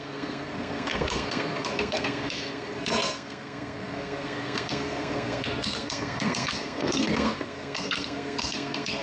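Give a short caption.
Metal fluid tubes being worked loose and pulled out of a Ford 4F50N transaxle's aluminium case: irregular clinking and clanking of metal on metal, with two short wavering squeaks late on.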